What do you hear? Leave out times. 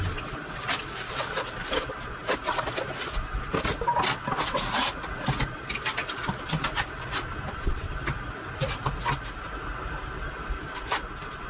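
Irregular sharp clicks and clatter of tools and metal parts being handled while a Prius hybrid battery pack is taken apart, over a steady faint hum.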